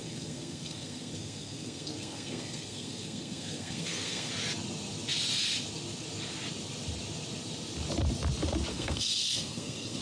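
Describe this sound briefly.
Kitchen faucet running as raspberries are rinsed in their plastic container.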